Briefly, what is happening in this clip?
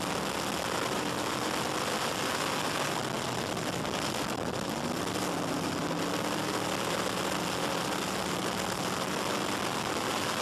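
Crate Sportsman dirt-track race car's V8 at racing speed, heard from inside the cockpit.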